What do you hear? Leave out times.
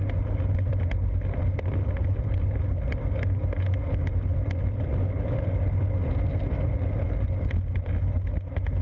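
Riding noise of a bicycle on a concrete sidewalk, picked up by a GoPro on the seat post: a steady, loud low rumble of the rolling bike, with irregular knocks and rattles as it crosses the joints between the concrete slabs.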